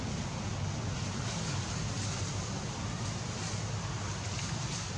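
Steady outdoor background noise: a low rumble with an even hiss over it, and no distinct event.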